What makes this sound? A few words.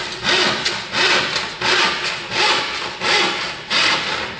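handsaw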